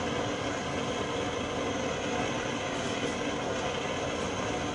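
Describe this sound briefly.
Gas blowtorch flame hissing steadily as it heats tinning paste on welded steel roof seams, the tinning stage before lead loading.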